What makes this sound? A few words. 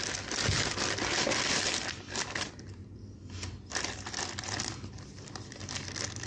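plastic bag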